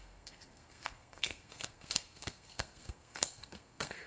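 A deck of reading cards being shuffled by hand: a run of quick, irregular card flicks and snaps, with a card drawn near the end.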